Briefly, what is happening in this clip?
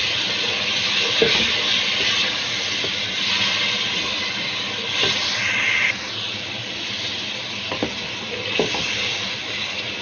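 Onion, tomato and spice masala sizzling in oil in a pot while a wooden spoon stirs it, with a few light knocks of the spoon against the pot.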